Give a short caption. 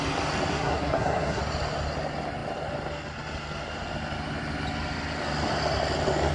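Kubota ZD326 zero-turn mower's 26 hp three-cylinder Kubota diesel engine running at a steady speed while the mower is driven about.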